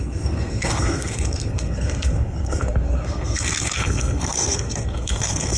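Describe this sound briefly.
A person eating crispy fried fish close to the microphone: faint chewing and crunching of the breaded crust, with scattered small clicks.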